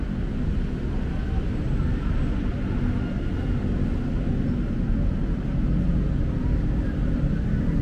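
Steady low rumble of city traffic, with no sudden events.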